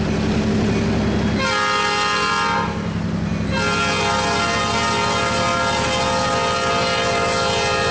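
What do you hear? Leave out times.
EMD SW1500 switcher locomotive blowing its air horn in the grade-crossing pattern: long, long, short, long.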